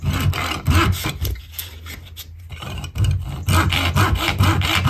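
Hacksaw cutting the bulky back piece of an illuminated ignition key ring in quick back-and-forth strokes, trimming it so it fits over the ignition cylinder. The strokes ease off briefly about two seconds in, then run steadily at about five a second.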